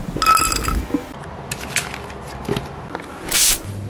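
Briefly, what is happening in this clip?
Household handling sounds.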